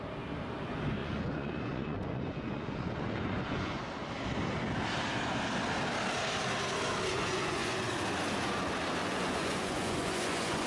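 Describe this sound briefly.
Boeing 787 airliner's turbofan engines on final approach, gear down, passing low overhead.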